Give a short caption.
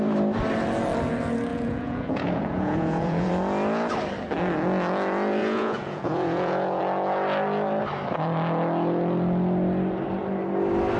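Subaru Legacy RS Group A rally car's 2.0-litre turbocharged flat-four boxer engine revving hard under full acceleration. Its pitch climbs and drops back at each gear change, again and again, with a few sharp cracks between the runs.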